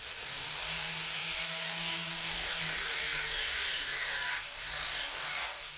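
A corded power tool running against the roller door's drum bracket. It gives a steady motor note with a hissing, rasping edge, dips briefly about four and a half seconds in, and cuts off near the end.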